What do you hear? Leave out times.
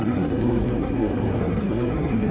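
Airbus A321's CFM jet engines running at steady low thrust, heard from inside the cabin: a dense rumble with several held whining tones. The airliner is taxiing onto and along the runway.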